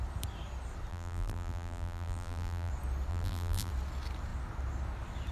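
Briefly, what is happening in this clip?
Low, uneven rumble of wind buffeting the microphone outdoors, with a few faint brief higher sounds.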